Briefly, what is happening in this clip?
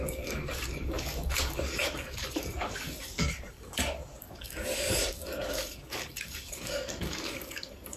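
Chewing and mouth sounds of a person eating rice and curry by hand, with many small clicks and smacks.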